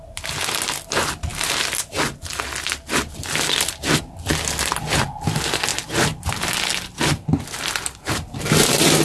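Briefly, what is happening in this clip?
Floam, clear slime packed with tiny polystyrene foam beads, crackling and crunching as hands squeeze, knead and pull it apart, in a run of irregular bursts.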